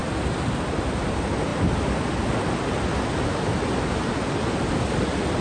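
Sea waves washing onto a beach, a steady rushing surf with no voices, and a brief low thump about one and a half seconds in.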